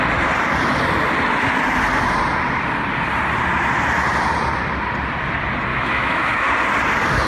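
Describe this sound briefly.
Cars driving past one after another, their tyre and engine noise swelling and fading as each goes by.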